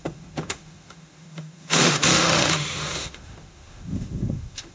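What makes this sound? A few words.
power driver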